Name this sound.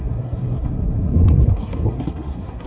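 vehicle engine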